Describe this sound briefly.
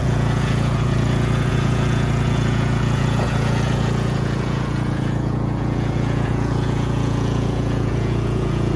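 Cub Cadet XT1 riding lawn mower's engine running steadily as the tractor drives over grass.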